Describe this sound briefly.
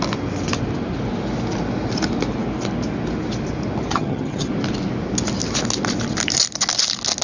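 Foil wrapper of a 2011 Upper Deck SP Authentic football card pack being torn open and crinkled by hand.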